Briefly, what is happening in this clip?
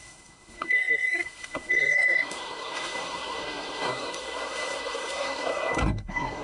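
Kia Niro power tailgate closing: two warning beeps.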